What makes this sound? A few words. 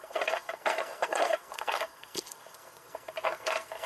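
metal kit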